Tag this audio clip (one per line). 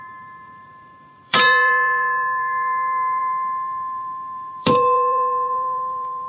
Armour
Blacksmith
Blade
Chopping
Cut
Cutlery
Ding
Draw
Drop
Fantasy
Fight
Floor
Hit
Kitchen
Knife
Knight
Knives
Medieval
Metal
Rip
Scrape
Sharpen
Sharpening
Slash
Stab
Sword
Swords
Swordsman
Twang
Weapon